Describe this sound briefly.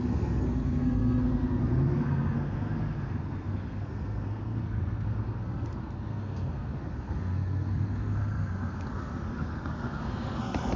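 Road traffic: cars and pickup trucks driving past, engine hum and tyre noise swelling and fading as each goes by.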